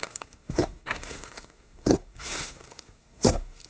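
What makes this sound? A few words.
slime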